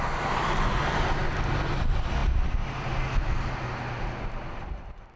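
Cabin sound of a 2006 Range Rover Sport Supercharged on the move: its supercharged V8 runs with a steady low hum under road and tyre noise. The sound fades out near the end.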